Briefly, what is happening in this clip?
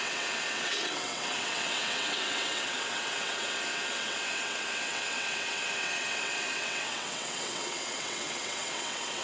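Delta bench grinder running with a wire wheel brush scraping heavy rust off an old axe head, a steady harsh scraping over the motor's whine.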